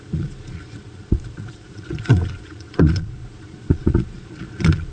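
Knocks and thumps on a fishing boat's hull and deck, the loudest about three seconds in, mixed with bursts of water splashing and sloshing against the boat.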